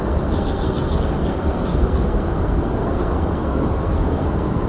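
Small birds chirping: a quick run of short, high, falling chirps about half a second in, then a few scattered single chirps, over a steady low outdoor rushing background.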